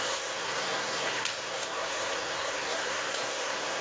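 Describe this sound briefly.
Thin potato slices deep-frying in hot oil in a saucepan: a steady, dense sizzle with occasional sharp pops.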